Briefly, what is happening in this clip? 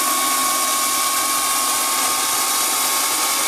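Gas-turbine engine and rotors of a large radio-controlled Sikorsky S-64 Skycrane scale model helicopter in flight: a steady, high-pitched turbine whine over a rushing hiss.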